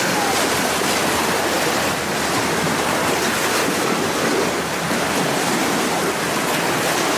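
Sea water sloshing and splashing against rock and a small boat's hull, with wind buffeting the microphone.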